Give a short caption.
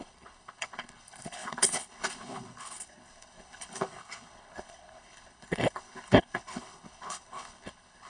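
Small tools and tablet parts being handled during a screen repair: scattered clicks, taps and short scrapes.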